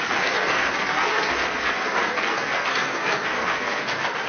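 Audience applause: many hands clapping in a steady patter that eases off a little near the end.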